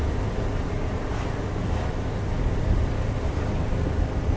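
Isuzu Elf light truck's engine running steadily while driving, heard inside the cab with a deep, even rumble of engine and road noise.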